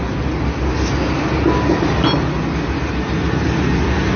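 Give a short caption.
Hand hammer striking the CV joint on a vehicle drive axle shaft to knock the joint off.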